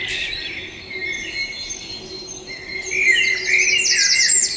Mont-Saint-Guibert, Belgique - Birds on the early morning
Birds singing on the early morning. Spring is a lovely period for birds.
Common chaffinch, blackbird, greenfinch, european robin, and great tit.